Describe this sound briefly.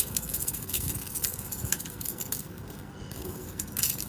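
Kittens scampering and pouncing on dry dirt, leaves and twigs while chasing a dangling feather toy: scattered light patter, scuffs and clicks at irregular moments.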